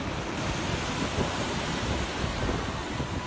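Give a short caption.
Ocean surf breaking and washing, with wind buffeting the microphone.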